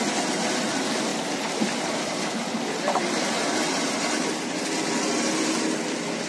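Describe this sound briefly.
Auger-type raisin washing machine running: the screw conveyor turning in its water-filled perforated steel trough makes a steady mechanical running noise.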